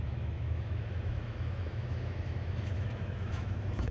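Engine of the lift truck idling steadily with a low hum. Near the end, a quick run of loud, sharp knocks as the formed sign face is struck to seat it in its retainer.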